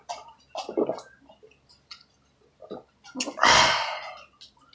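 A man gulping water from a plastic bottle, a few swallows in the first seconds, then a loud breathy exhale of relief after the drink, about four seconds in.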